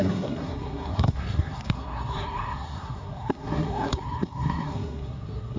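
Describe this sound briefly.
Fireworks display heard at close range: aerial shells launching and bursting in a rapid, irregular series of sharp bangs.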